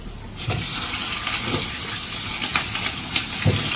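A whole crucian carp dropped into hot oil in a frying pan: the oil bursts into a loud, steady sizzle about half a second in, with sharp spattering pops throughout.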